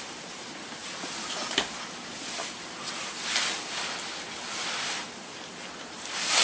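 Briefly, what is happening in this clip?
Rustling and handling noise as a person bends over and moves things close to the microphone, with scattered soft clicks.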